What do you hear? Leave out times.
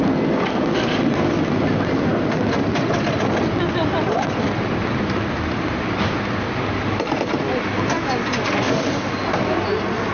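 San Francisco cable car running along its track, a steady rolling rumble and rattle heard from the running board, with passengers' voices throughout.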